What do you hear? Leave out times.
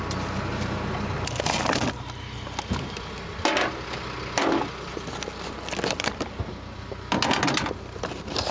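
An engine running with a steady low hum while many sharp metal clanks and knocks sound over it.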